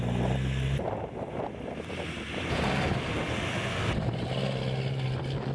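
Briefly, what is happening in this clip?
Engines of old rally cars being driven hard on a loose gravel course, one car after another, with tyre and wind noise underneath.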